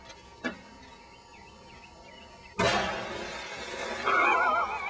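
A television hitting the river from a high bridge: a sudden loud splash about three seconds in that dies away over a second or so. Just after it comes a loud, wavering high yell.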